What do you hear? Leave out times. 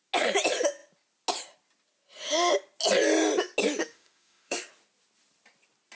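A boy coughing over and over from a bad cough: short coughs in fits.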